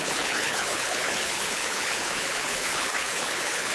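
Live audience applauding: a steady, even clapping.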